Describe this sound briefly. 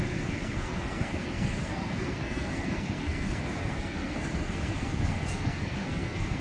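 Airliner cabin noise during descent toward landing: a steady low rumble of jet engines and air rushing past the fuselage, heard from inside at a window seat.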